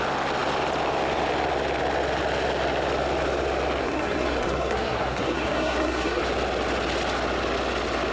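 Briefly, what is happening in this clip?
Royal Navy AgustaWestland Merlin helicopter, with three turboshaft engines, running steadily during its take-off: constant rotor and turbine noise with a low steady hum.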